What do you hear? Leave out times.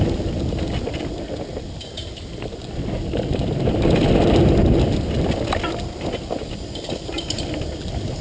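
Mountain bike riding down a rough, rocky dirt trail: tyres rolling over dirt and stones and the bike rattling, under a low rumble of wind on the microphone that swells several times as speed picks up.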